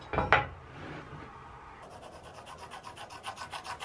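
A wooden board knocks twice as it is shifted, about half a second in. Then a pencil scratches quick, even back-and-forth hatching strokes across the board, shading the waste area of a lap joint, growing louder toward the end.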